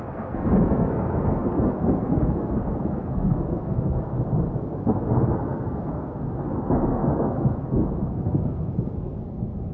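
Long rolling thunder rumbling on, swelling about a second in and again around five and seven seconds, over heavy rain.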